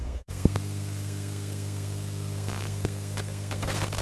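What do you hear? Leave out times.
Steady electrical hum under a static hiss.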